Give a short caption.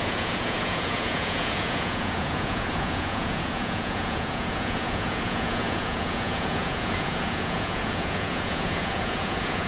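John Deere S780 combine harvester running steadily.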